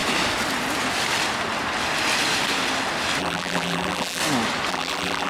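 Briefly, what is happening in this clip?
Steady rustling hiss of leafy branches and dry straw, mixed with wind on the microphone, swelling briefly a few times.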